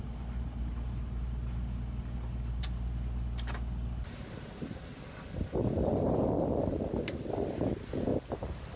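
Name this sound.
boat engine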